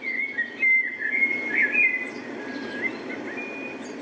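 A whistled tune of held notes joined by short slides, over a steady low rushing noise.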